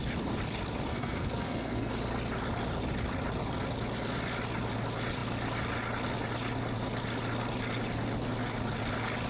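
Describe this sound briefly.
Class 42 Warship diesel-hydraulic locomotive D832 'Onslaught' working steadily under power on its one remaining Maybach engine, a steady engine drone with a constant rush of wind and running noise. This is the point where the engine was failing, with an unhealthy exhaust.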